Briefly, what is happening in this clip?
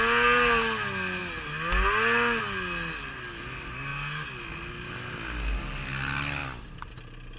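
The 800cc engine of a custom-built snow bike running under load through deep snow, its pitch rising and falling as the throttle is worked.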